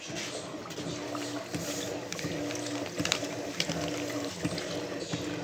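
Electrolux Turbo LT12F top-loading washing machine agitating a load in water: the motor hums in short repeated strokes, about one a second, as the agitator swings back and forth, with water sloshing in the drum.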